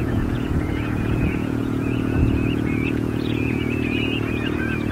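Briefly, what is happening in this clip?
A large mixed flock of shorebirds and gulls calling continuously in short, high chirping notes.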